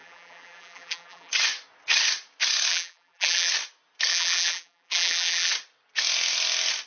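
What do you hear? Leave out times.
Socket ratchet wrench clicking in about a dozen repeated strokes, the strokes growing longer, as it tightens a nut over stacked washers to draw a new wheel stud into the rear hub.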